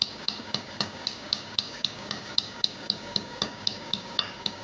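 Quick, light hammer taps on a small lump of cast silver held in tongs on a stone slab, about four sharp ticks a second, chipping the slag crust off the silver.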